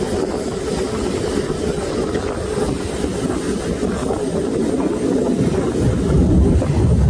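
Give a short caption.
Lockheed Martin F-35 Lightning II's Pratt & Whitney F135 afterburning turbofan, heard from the ground as the jet flies overhead. It makes a steady, deep jet rumble that slowly swells and eases in loudness.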